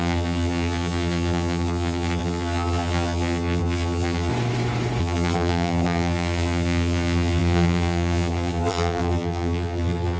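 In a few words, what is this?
machine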